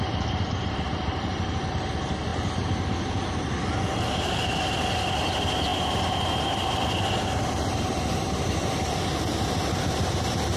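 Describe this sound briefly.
A motor running as a vehicle pushes through knee-deep floodwater on a road, with water washing and splashing around it.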